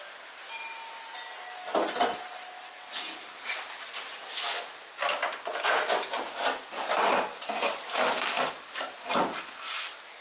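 Irregular knocks, clunks and scrapes of a steel Holden HK–HG front mudguard being handled and seated on a metal panel stand, loudest about six seconds in.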